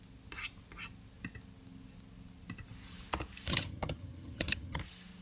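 A few separate keystrokes on a computer keyboard, irregularly spaced and most of them in the second half, as a six-digit verification code is typed in.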